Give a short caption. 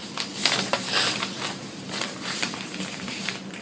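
A sheet of paper rustling and crinkling as hands fold and crease it, in faint, irregular crackles.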